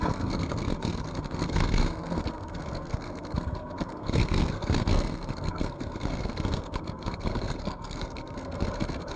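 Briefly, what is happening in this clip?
Riding noise from a bicycle on a paved trail: steady wind and rumble on the microphone.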